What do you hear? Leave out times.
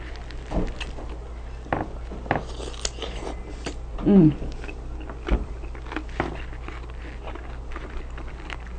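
Close-miked eating: crunching and chewing on a sauce-dipped cucumber spear, with irregular wet mouth clicks and smacks.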